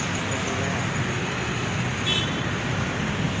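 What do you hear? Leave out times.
Steady city street traffic noise.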